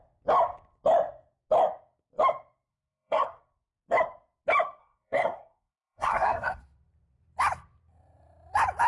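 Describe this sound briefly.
Chihuahua barking.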